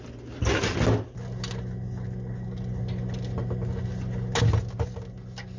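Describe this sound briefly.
Hands working a wire connector loose from a refrigerator's control board.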